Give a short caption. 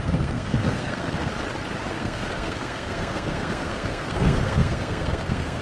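Heavy rain falling steadily on a tent, with several low rolls of thunder swelling and fading.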